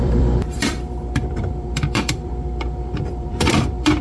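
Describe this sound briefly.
Kitchen handling sounds: scattered sharp clicks and knocks as the refrigerator is opened and its containers are handled, over a low steady hum.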